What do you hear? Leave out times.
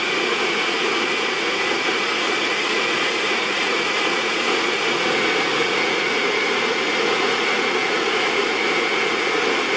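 NutriBullet Rx blender running steadily, blending a kale and juice smoothie: an even motor whir with a constant high whine that holds the same speed throughout.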